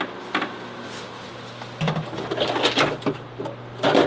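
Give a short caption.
A refrigerator door being opened and a drawer of aluminium drink cans rummaged through, the cans clinking and knocking together as one is pulled out.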